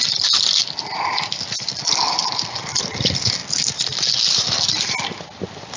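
Irregular crackling and rustling of a sealed trading card box and its plastic wrap being handled, with small clicks and taps.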